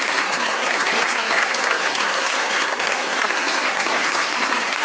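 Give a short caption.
Audience applauding: many hands clapping steadily and fairly loudly.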